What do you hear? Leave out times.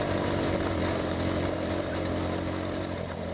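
Jr Sprint car engine running at speed, heard from on board the car.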